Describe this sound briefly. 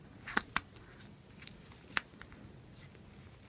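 Paper sticker being peeled up and pressed back onto a planner page: a scatter of small sharp clicks and crackles.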